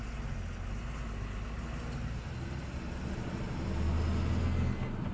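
Truck engine running steadily under way, a low drone with road noise, swelling louder for about a second near the end.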